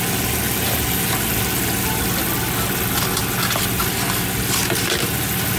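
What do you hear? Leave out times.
Mushroom sauce simmering and reducing in a frying pan on an induction hob, over a steady low hum.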